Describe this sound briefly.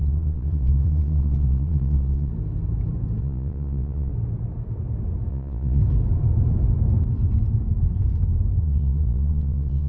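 Car on the move heard from inside the cabin.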